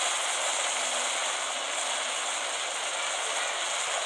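A steady, even hiss, all high with nothing low, like static or rushing air, at a constant level.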